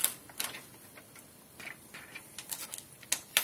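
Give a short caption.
Window film being trimmed with a knife and handled at its cut edge.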